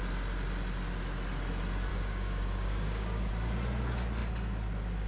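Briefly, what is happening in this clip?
Compact tractor's engine running steadily while its front loader sets a log onto a sawmill bed.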